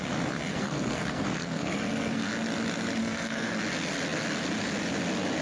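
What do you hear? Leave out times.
Motocross bike engines running and revving on a dirt track, several machines at once, pitch rising and falling with the throttle.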